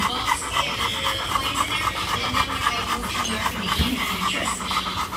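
Dog panting rapidly and evenly, a fast steady train of short breaths.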